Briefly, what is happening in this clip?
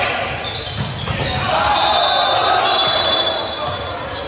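Indoor volleyball rallies on a hardwood gym floor: the ball thumping off hands and the floor, sneakers squeaking, and players shouting to each other.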